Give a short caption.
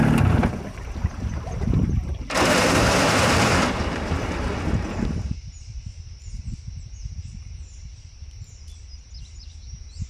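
25 hp tiller outboard motor running on a jon boat.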